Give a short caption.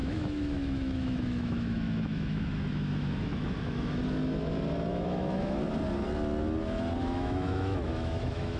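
Aprilia Tuono V4 1100's V4 engine at track speed, heard onboard over wind rush.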